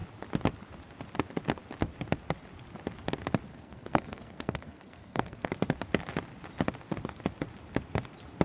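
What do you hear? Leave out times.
Steady rain falling, with many sharp, close drop hits.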